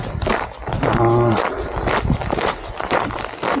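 Quick footsteps crunching on a gravel track at a brisk jogging pace, about two steps a second, with a short burst of the walker's voice about a second in.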